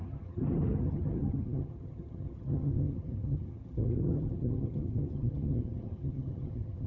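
Thunder during a heavy rainstorm: a sudden clap about half a second in turns into a low rumble that swells again twice, over the steady hiss of falling rain.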